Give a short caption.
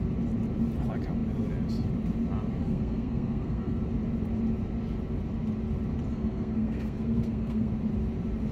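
Steady low rumble with a constant hum inside an airliner cabin while the plane taxis on the ground.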